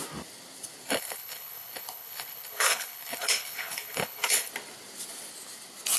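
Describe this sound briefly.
3D-printed PLA drawer-handle parts being handled and snapped together: a handful of sharp plastic clicks and taps at irregular intervals as the grip is folded into its frame on the nail hinge pin.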